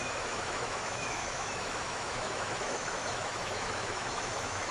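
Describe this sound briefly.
River water rushing in a steady, even wash.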